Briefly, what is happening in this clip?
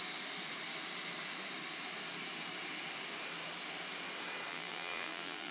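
HAL Chetak helicopter's Turbomeca Artouste turboshaft running on the ground with the rotor turning.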